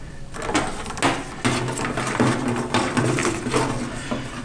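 Handling noise of network patch cables being plugged and moved about on battery cases: scattered light clicks and knocks, over a low steady hum.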